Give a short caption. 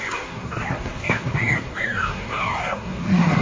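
Dog whimpering.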